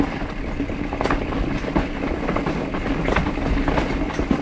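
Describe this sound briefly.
Mountain bike descending a rough dirt trail: continuous rattling and clatter of the bike over bumps, with tyre noise on dirt and a steady low hum underneath.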